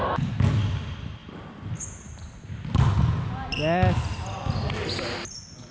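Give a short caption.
A volleyball thudding as it is struck and bounces on a hardwood court, a scatter of sharp hits echoing in a large indoor sports hall. Players' voices and shouts come and go.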